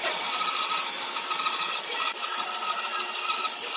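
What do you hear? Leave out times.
Band saw cutting a curved line through a thick pine block, a steady hiss of the blade in the wood.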